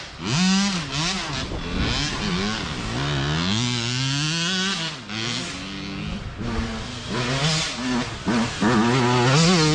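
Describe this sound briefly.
Youth dirt bike engines revving hard as riders pass one after another, the pitch repeatedly climbing and falling with throttle and gear changes.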